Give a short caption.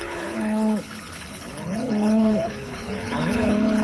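Aberdeen Angus cattle mooing, several calls one after another from the herd.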